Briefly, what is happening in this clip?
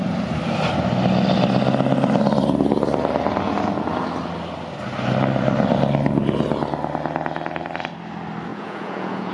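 Heavy diesel trucks driving past one after another, each engine growing louder as it approaches and fading as it passes.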